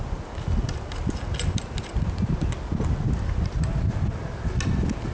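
Small clicks and rubbing as a spinning reel is fitted into a plastic rod reel seat, over an irregular low rumble of handling noise.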